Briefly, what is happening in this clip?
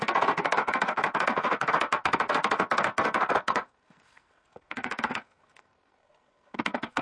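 Chisel chopping out recesses for bowtie keys in a wooden board: bursts of quick, sharp knocks in rapid series, with short pauses between the bursts.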